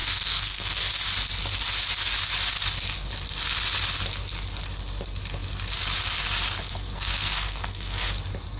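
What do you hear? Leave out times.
Bread roll filled with fried egg sizzling in a nonstick frying pan as its crust is crisped, the hiss coming in surges and fading to a quieter sizzle later.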